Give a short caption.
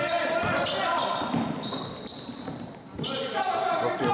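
A basketball game in a large gym, with voices shouting across the court and a basketball bouncing on the hardwood floor.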